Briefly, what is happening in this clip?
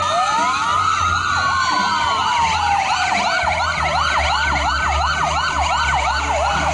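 Several fire-engine sirens sounding together.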